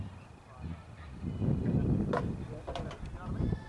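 Low, uneven rumble on an outdoor microphone, loudest a little before halfway, with a sharp knock just past halfway and a fainter one about half a second later. Faint voices sit underneath.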